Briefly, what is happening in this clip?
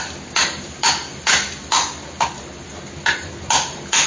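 Hammer blows on the extruded aluminium case of an HID lighting ballast, knocking the stuck, resin-potted circuit board out along its slots, each strike ringing briefly.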